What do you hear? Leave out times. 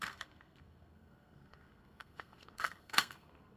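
Plastic parts of a vintage Transformers Optimus Prime toy clicking and snapping as they are turned and locked into place by hand. The clicks are irregular and sharp.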